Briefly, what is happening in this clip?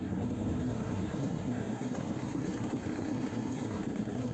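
Old Leyland farm tractor's engine running steadily as it drives along a gravel track.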